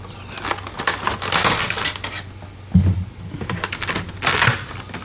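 Funko Pop vinyl figure being unpacked by hand: its packaging rustles and clicks in short irregular bursts, with a single knock about three seconds in.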